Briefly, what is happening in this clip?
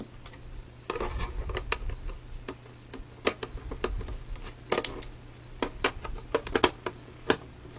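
Irregular sharp clicks and handling noise of a Phillips screwdriver turning screws out of a plastic telephone base.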